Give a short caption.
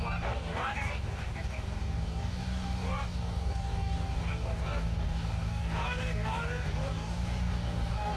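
Small engine of a children's mini quad running at low revs as it creeps along, its pitch rising and falling gently with the throttle.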